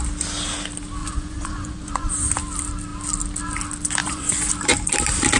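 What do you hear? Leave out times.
Shiba Inu eating soft food from a bowl: wet chewing and licking clicks.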